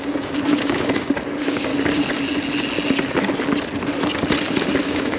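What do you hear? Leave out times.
Mountain bike riding fast down a dirt woodland trail: a steady tyre hum on the hardpack, broken by frequent clicks and clatters as the bike rattles over bumps.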